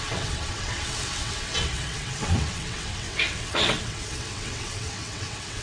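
Kitchen work at a counter: a few short knocks and clatters of things being handled, the loudest near four seconds in, over a steady low hum and faint hiss.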